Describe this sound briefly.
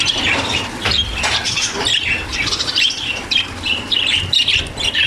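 A flock of budgerigars chattering, warbling and chirping all at once: the dense, continuous chatter of a budgie breeding aviary.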